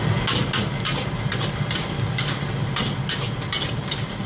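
Metal spatula scraping and clanking against a steel wok as fried rice is stirred and tossed, in irregular strokes about two or three a second, over a steady low roar from the gas burner.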